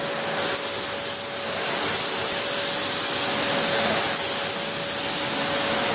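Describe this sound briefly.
Vacuum cleaner running steadily, its floor head pushed over carpet: a constant rush of air with a steady high whine from the motor.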